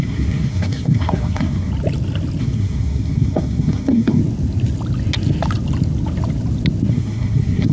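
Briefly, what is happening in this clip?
Stand-up paddleboard paddle strokes through calm sea water.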